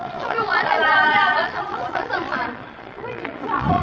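Several people talking over one another in raised voices, loudest about a second in where one high-pitched voice dominates. A brief low bump near the end.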